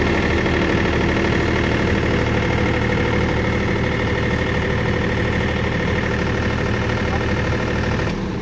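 Diesel generator set's engine running steadily just after starting, a loud, even engine hum. It drops a little in level near the end.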